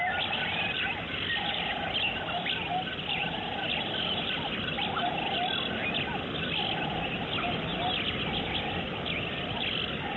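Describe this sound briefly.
Bush ambience of many birds chirping.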